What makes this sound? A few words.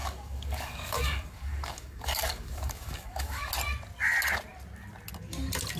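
crow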